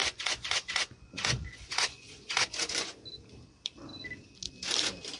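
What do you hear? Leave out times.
Camera shutters clicking over and over, some as single shots and some in rapid bursts, with short faint high peeps here and there.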